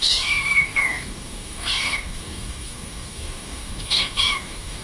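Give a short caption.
Young kitten meowing again and again.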